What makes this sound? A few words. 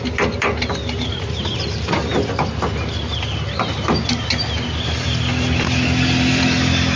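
metal parts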